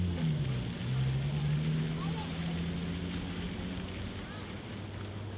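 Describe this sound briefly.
Splash-pad fountain jets spraying onto wet pavement as a steady hiss, under a low vehicle motor hum whose pitch rises and falls several times.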